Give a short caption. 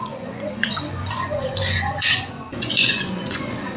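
Metal spoons clinking and scraping against a ceramic bowl and mug while eating.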